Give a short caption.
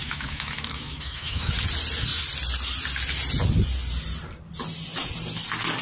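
Aerosol spray-paint can spraying in several bursts of hiss.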